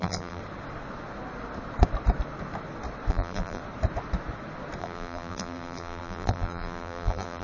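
Typing on a computer keyboard: irregular keystroke clicks, some in quick runs of a few, over a faint steady hiss.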